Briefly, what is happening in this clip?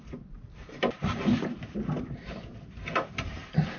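Sporadic clicks, knocks and rubbing as a 4L60E automatic transmission's oil pan is worked loose and down, catching on the exhaust pipe.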